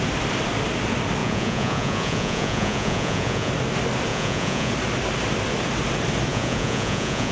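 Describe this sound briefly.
Storm wind and heavy rain making a steady, loud rushing noise, with wind buffeting the microphone.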